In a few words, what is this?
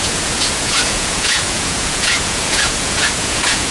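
paintbrush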